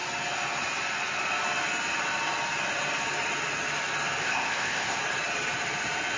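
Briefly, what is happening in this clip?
Stretch film machine running steadily: a continuous mechanical whir of motors and rollers, with a low hum and a few faint steady whines above it.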